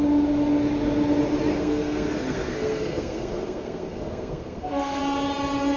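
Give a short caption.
Indian Railways electric locomotive horn sounding two long blasts over the rumble of moving trains. Each blast is a chord of several tones.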